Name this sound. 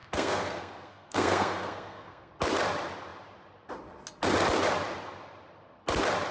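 gunshot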